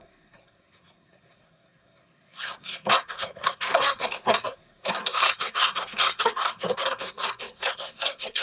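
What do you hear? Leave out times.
Scissors snipping through a sheet of paper to cut off a long strip.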